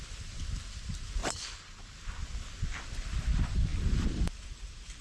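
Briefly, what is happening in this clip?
Three golf tee shots, each a single sharp crack of a club face striking a teed golf ball.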